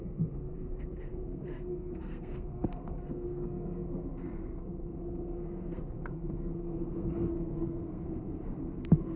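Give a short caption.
Steady rumble of a moving S-Bahn commuter train heard from inside the carriage, with a steady hum throughout.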